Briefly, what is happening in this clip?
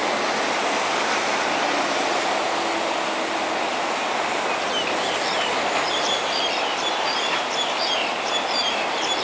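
Steady rail noise of an East Rail line electric train running on the track, an even rumble and hiss with no breaks.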